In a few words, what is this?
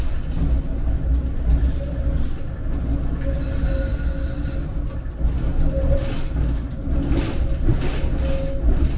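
tram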